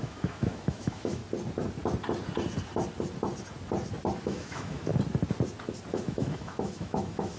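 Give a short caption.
Writing out equations by hand.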